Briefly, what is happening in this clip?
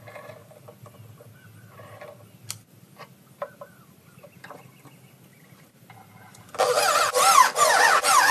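Cordless drill driver whirring in bursts as it drives screws into a subwoofer cabinet.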